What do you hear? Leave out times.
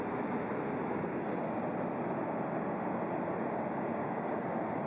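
Steady cabin noise inside a single-engine high-wing Cessna in flight on its landing approach: the engine and propeller drone blended with wind rush, loud and unchanging.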